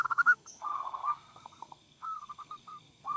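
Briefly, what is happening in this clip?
Zebra dove (perkutut), a female by the recording's own account, giving repeated short cooing phrases around a fixed pitch.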